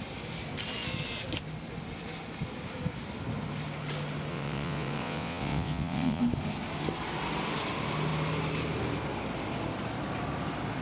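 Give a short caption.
Hybrid-electric city buses driving past at close range, engines running.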